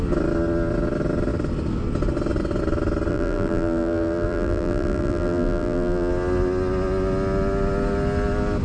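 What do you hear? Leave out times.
Kawasaki Ninja 150 RR's two-stroke single-cylinder engine under way, its pitch climbing several times as it revs up through the gears, with short dips at the gear changes. Steady wind noise runs underneath.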